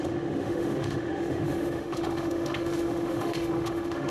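Pot of mung bean soup boiling, bubbling over a steady low hum, with a sharp clink of the glass lid against the steel pot about a second in and a few lighter clicks later.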